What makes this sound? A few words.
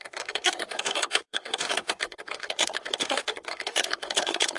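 typing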